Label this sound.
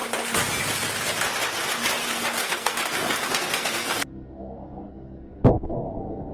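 CRT television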